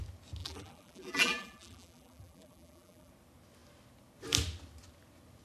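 Handling noises from gloved hands working a wiper strip into a steel way cover's track: a short scraping rustle about one and a half seconds in and a brief clunk of the sheet metal about four and a half seconds in, with faint ticks between.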